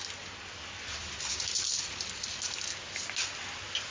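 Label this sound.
food mixing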